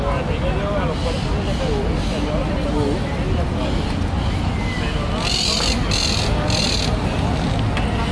Centro Histórico, Málaga, Prowincja Malaga, Hiszpania - Malaga Birds
Even in the center of a bustling city, you can still hear a symphony of exotic birds. Recorded with Zoom H2n.